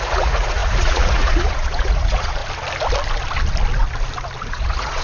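Water rushing and splashing in the wake of a moving sailing yacht, over a steady low rumble.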